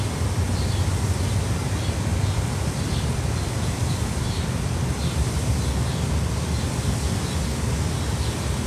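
Steady outdoor background noise: a low rumble with an even hiss over it, and faint high chirps scattered through.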